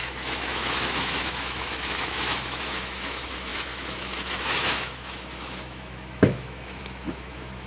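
Thin plastic carrier bag rustling as it is pulled open and off a cardboard box, for about six seconds. Then the box is set down on a wooden tabletop with a sharp knock and a lighter second one about a second later.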